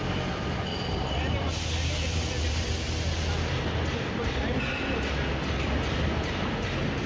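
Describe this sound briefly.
Steady factory-workshop din: a constant low machinery hum under a wash of noise, with indistinct voices in the background.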